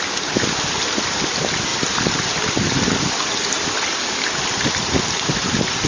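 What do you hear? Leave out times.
A steady rushing hiss, with irregular low wind buffeting on the microphone.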